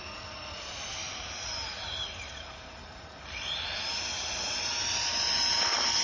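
Engine and propeller of a radio-controlled scale model of a Mitsubishi J2M3 Raiden in flight, a buzzing whine whose pitch slides up and down as it passes and turns. It is faintest about three seconds in, then grows steadily louder as the plane comes closer.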